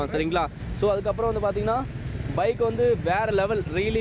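A voice with curving, drawn-out pitch that pauses briefly in the middle, over the steady low running of a motorcycle engine.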